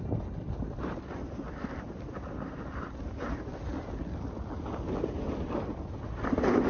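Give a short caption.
Edges hissing and scraping over packed snow on a run down a groomed ski slope, swelling with each turn.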